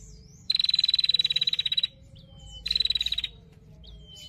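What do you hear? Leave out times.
Female prenjak (prinia) calling.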